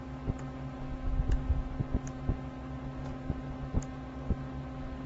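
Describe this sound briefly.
Computer mouse buttons clicking now and then at irregular intervals while toolbar icons are dragged, over a low steady electrical hum.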